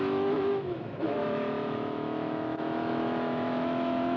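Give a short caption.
Ford GT40's V8 engine at full throttle, heard from on board, its pitch climbing slowly as the car accelerates.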